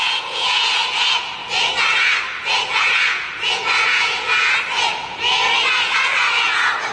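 A group of young girls chanting a Thai 'boom' club cheer in unison: loud rhythmic shouted syllables, about two a second.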